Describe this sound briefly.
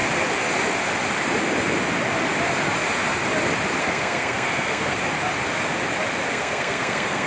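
Muddy floodwater of a swollen river rushing past a concrete embankment: a steady, unbroken rush of water.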